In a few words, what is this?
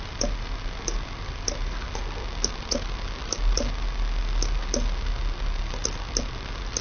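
computer mouse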